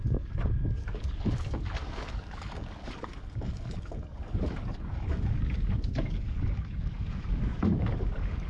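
Wind buffeting the microphone, with irregular splashes and knocks as someone wades in shallow water and hauls a small grapnel anchor and its chain in by hand.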